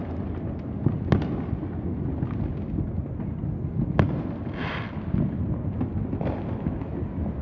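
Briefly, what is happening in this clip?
Consumer fireworks going off many at once: a constant rumble of overlapping distant bangs.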